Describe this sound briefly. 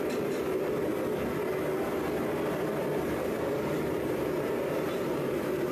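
Blacksmith's forge running with a loud, steady, even rush of noise while a thick steel plate heats in it.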